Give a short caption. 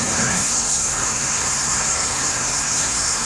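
Cordless electric hair clipper running steadily while cutting a man's hair, a continuous buzz that shifts slightly in pitch a few times.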